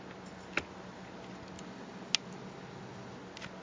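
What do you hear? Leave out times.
About a dozen small, sharp clicks at irregular intervals, some in quick pairs, over a steady low hum.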